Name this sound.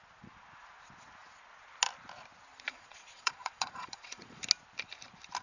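air rifle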